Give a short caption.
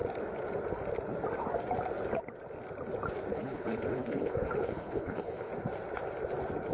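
Muffled rushing and gurgling of water around a camera held underwater, with many small crackling clicks throughout.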